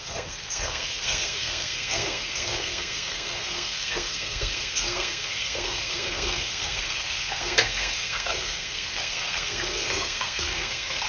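Kitchen tap running into a stainless steel bowl of rice in a steel sink, a steady hiss of water, while hands swish and rub the wet grains with small scratchy ticks. A sharper knock comes about seven and a half seconds in.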